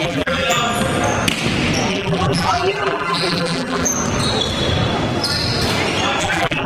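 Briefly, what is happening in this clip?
Live basketball game sound in a large gym: a basketball bouncing on the court among players' voices calling out, all echoing in the hall.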